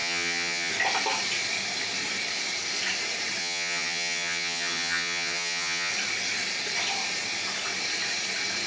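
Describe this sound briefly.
Bathroom tap running steadily into a sink, with small splashes now and then as the face is rinsed after shaving.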